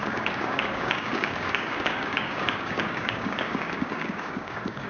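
Audience applauding, with one pair of hands clapping close and steady at about three claps a second over the crowd's applause. The applause fades away near the end.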